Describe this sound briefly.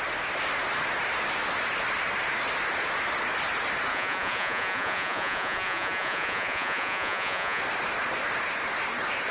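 Audience applauding, loud and steady, with dense hand clapping.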